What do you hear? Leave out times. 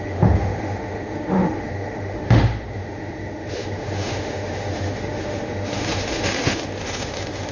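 A few sharp knocks as items are set down.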